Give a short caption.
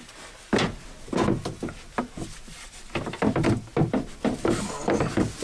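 Irregular hollow knocks and clunks of a large plastic shield panel on a John Deere combine being pushed, shifted and lifted off.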